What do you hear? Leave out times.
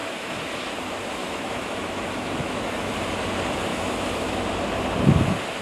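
Steady rushing hiss from the rotary snow plow's stack as its white plume vents.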